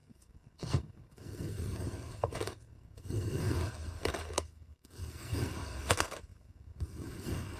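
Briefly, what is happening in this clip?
Kitchen knife slicing through packed kinetic sand: about six soft, gritty crunching strokes in a row, several ending in a sharp click.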